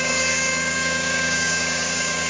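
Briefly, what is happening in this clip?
A 1948 truck's small-block V8 held at steady high revs through a burnout, its rear tyres spinning and smoking on the tarmac, with a loud rushing hiss under the engine note.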